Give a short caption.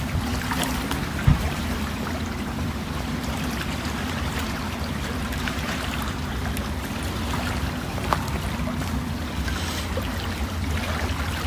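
Small waves lapping and trickling against a stony lakeshore: a steady soft wash of water with a low rumble underneath.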